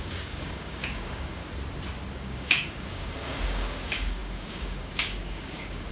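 Fingers snapping around the head during a hands-on head massage: several sharp snaps about a second apart, the loudest about halfway through.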